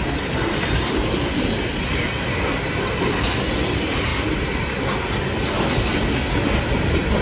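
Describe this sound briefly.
Freight train of tank cars rolling past: a steady rumble of steel wheels on rail, with occasional light clicks.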